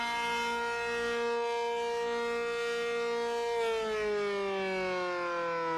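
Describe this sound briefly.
ACA P-50 rotating electromechanical siren sounding the attack signal.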